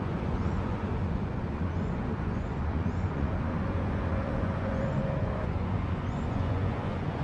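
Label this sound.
traffic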